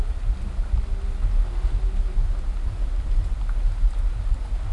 berlin, schwarzer kanal, inside - berlin, schwarzer kanal, inside